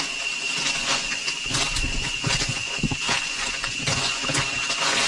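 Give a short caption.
Footsteps and rustling of people walking a jungle trail, irregular and uneven. A steady high-pitched drone runs behind them throughout.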